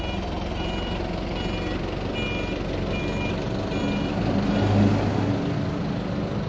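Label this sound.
forklift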